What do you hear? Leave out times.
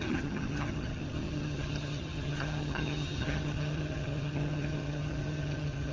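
Komatsu 350 excavator's diesel engine and hydraulics running steadily, heard from inside the cab. Scattered light clicks run through it.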